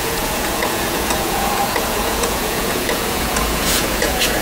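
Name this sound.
wall clock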